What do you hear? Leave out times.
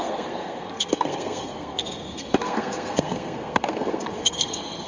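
Tennis rally on a hard court.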